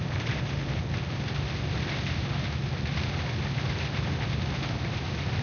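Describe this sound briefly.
Heavy rain drumming on a moving vehicle's windscreen and body over a steady low rumble of the engine and tyres on a wet road.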